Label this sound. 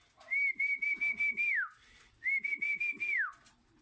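whistling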